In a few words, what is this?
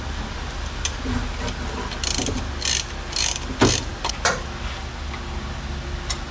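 ratchet wrench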